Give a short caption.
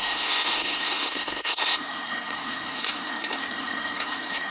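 Wire-feed (MIG) welder arc running in three short bursts while half-inch nuts are welded onto steel flat bar.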